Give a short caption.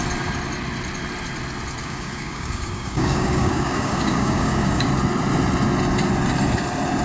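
Farm tractor engine running steadily as it pulls a Claas round baler along windrows of cut ryegrass, the baler's pickup and chamber working. The sound changes abruptly at several points between edited shots.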